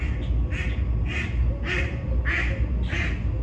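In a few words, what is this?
duck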